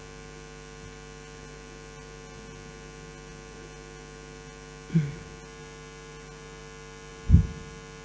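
Steady low electrical hum of mains hum through the sound system, with two short low thumps, a soft one about halfway and a louder one later on.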